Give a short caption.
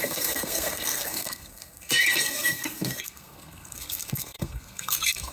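Water sloshing and trickling in an enamel bowl as rice is washed by hand, with a metal spoon clicking and knocking against the bowl.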